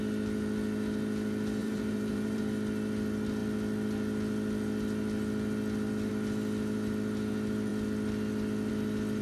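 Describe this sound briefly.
Walter indexable 45° chamfer milling cutter with tangential LNHU inserts cutting along a metal workpiece on a horizontal milling machine's spindle.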